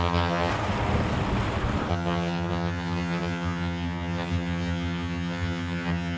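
Wind buffeting the microphone over small waves splashing and washing against shoreline rocks, a steady rushing noise with no single standout event.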